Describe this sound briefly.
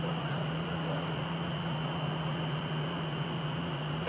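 Steady outdoor city background noise, traffic-like.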